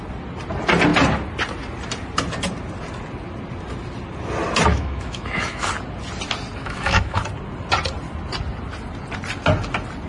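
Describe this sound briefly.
Wooden drawers, panels and cabinet doors being opened and closed: a string of irregular wooden clicks, knocks and thuds.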